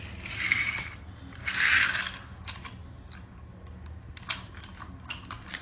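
Wooden toy trains and track pieces being handled, giving light scattered clicks and clacks, with two short hissy rustles about a second and two seconds in.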